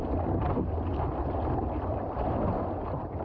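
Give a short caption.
Water rushing and splashing along a surfski's hull as it runs on a wave, mixed with wind buffeting the deck-mounted microphone.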